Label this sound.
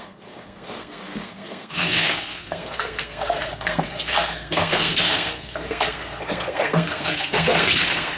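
scrubbing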